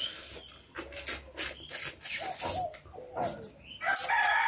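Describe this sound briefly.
Mouth and hand eating sounds, chewing and lip smacks over mutton curry and rice, as short scattered clicks.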